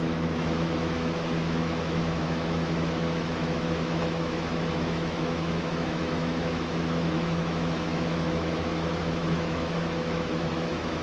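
Steady electric hum with an even hiss from a running appliance, unchanging throughout, with a few faint light clicks near the start.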